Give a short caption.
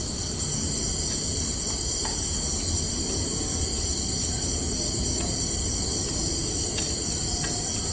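Steady insect chorus: a continuous high-pitched drone of calling insects with an even pulsing texture.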